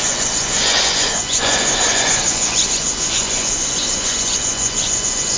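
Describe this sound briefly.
Crickets chirping in a steady, fast-pulsing high chorus, with a few faint short chirps over it.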